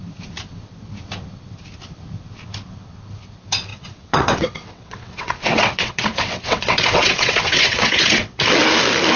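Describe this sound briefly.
Electric hand mixer whipping egg yolks with sugar in a glass bowl.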